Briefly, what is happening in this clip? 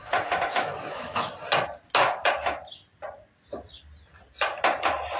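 Hands handling a cardboard cut-out and pressing strips of white tape onto its edges: irregular taps, crinkles and rustles, with quieter pauses between bursts of handling.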